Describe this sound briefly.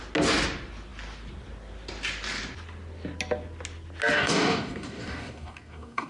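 Compressed-air blow gun hissing steadily, blowing off the bare metal before it is coated.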